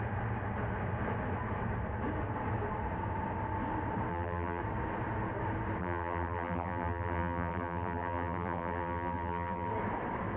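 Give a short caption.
Sapporo Municipal Subway 9000-series train with Hitachi IGBT-VVVF drive running at speed through the tunnel, heard from inside the car.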